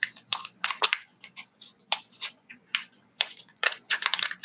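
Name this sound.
foil packet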